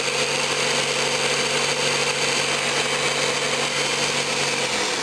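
Ninja Kitchen System 1200 blender's motor running at full speed, its stacked blades spinning with a steady whirring hum while the frozen fruit is thrown against the jar walls instead of blending. The low hum drops away about five seconds in as the motor winds down.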